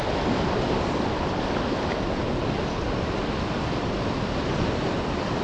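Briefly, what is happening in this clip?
Sea waves and surf washing steadily, with wind noise on the microphone.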